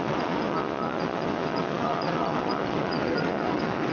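Vintage streetcar running along the line, heard from inside the car: a steady rattle and clatter of the car body and running gear over a low hum, with faint voices in the background.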